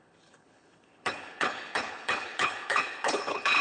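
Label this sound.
hammer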